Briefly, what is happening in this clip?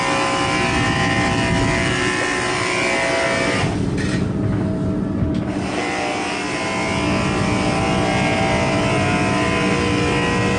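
Victory handheld electrostatic sprayer running with a steady motor whine while misting disinfectant.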